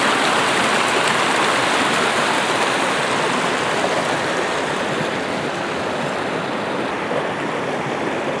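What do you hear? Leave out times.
A shallow mountain stream rushing steadily over rocks.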